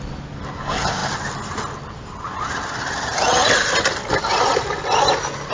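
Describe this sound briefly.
RC monster truck driving hard on loose dirt: its motor revs in repeated surges with rising and falling pitch, mixed with tyres scrabbling and throwing dirt, the sound swelling and fading as it accelerates and moves around the track.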